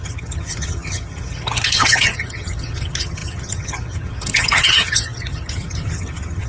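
Water splashing and dripping in a stainless steel bowl as a duck dabbles its bill in it, with two louder splashes about two and five seconds in and faint drips between.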